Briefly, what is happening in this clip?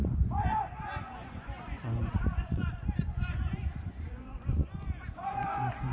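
Shouts and calls of players and spectators at a football match, coming and going throughout.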